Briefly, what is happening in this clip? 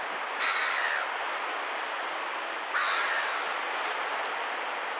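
Gulls calling.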